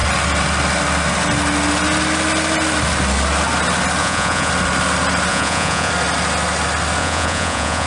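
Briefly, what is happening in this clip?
Old Komatsu crawler bulldozer's diesel engine running steadily with a low throb while it pushes earth and gravel.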